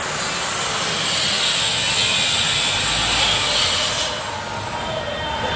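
A loud, steady rushing noise that grows after about a second and dips briefly near the end.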